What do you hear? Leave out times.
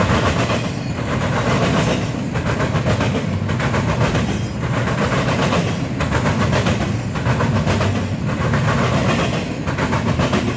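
Intermodal freight train rolling steadily past.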